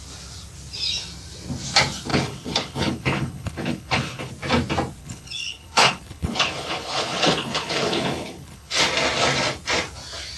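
Light workshop handling sounds: an irregular string of knocks and clicks with some scraping between them, and one sharper knock about six seconds in.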